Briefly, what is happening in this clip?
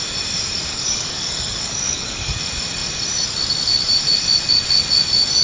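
Insects trilling.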